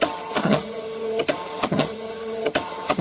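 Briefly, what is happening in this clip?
Epson dot-matrix printer running.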